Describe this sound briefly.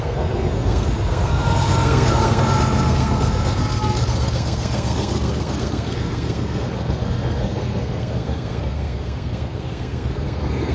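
Freight train passing close by: a steady rumble and clatter of railcar wheels on the rails.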